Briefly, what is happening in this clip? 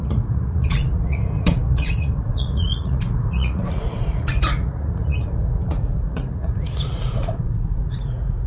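Rotor pick working the pins of a Cisa Astral lock under light tension: small irregular metallic clicks and scrapes as the pins are felt for binding. A steady low hum runs underneath.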